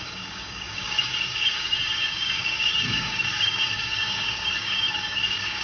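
Electric pottery wheel running, its motor giving a steady high whine that grows louder about half a second in, while wet clay is pulled up into an espresso cup.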